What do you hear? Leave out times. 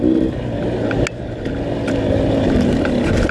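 Enduro dirt bike engine revving up and down over and over as it is ridden hard, the throttle opened and chopped in quick succession, with scattered knocks and clatter.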